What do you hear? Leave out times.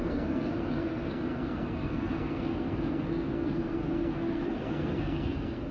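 Boeing 787 airliner's jet engines running at taxi power.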